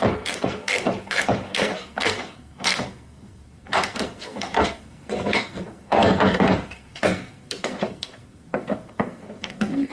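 Hand tools working a bolt through a plastic trash can lid: a Phillips screwdriver held in the pan bolt while a wrench tightens the locknut underneath. They give an irregular run of sharp clicks and knocks on the hollow plastic, loudest about six seconds in.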